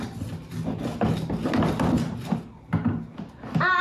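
Plastic toy bricks and a scrub brush being handled in plastic tubs on a wooden table, with scattered irregular knocks and rubbing. A child's voice starts near the end.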